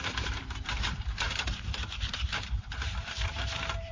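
A handful of moss is scrubbed against the metal panels of a folding camping stove, making irregular scratchy rubbing strokes.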